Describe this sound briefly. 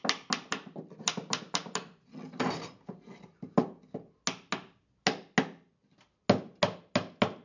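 Small hammer tapping the corner joints of a wooden picture frame together, in quick runs of two to four sharp knocks with short pauses between runs.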